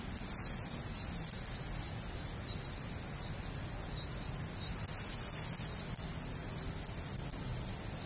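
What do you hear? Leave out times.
Insects singing outdoors in a steady, high-pitched chorus, two unbroken shrill tones layered together. A few faint sharp clicks.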